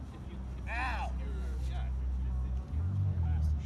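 Low steady drone of city traffic, an engine hum that shifts up briefly about three seconds in, with a short raised voice call about a second in.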